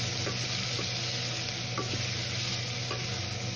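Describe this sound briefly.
Sliced bell peppers, onion and carrot sizzling as they stir-fry in a stainless steel pot, with a steady hiss and a wooden spoon stirring and lightly clicking against the pot.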